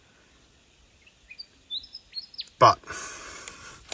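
A few faint, short bird chirps in quiet outdoor surroundings. Near the end a soft, even hiss of noise sets in.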